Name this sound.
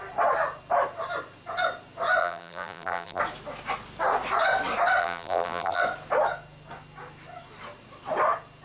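dog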